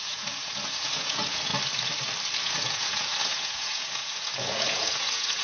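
Marinated, boiled chicken pieces sizzling steadily as they brown in a frying pan, the stage after simmering in the marinade. A few light clicks of metal tongs turning the pieces.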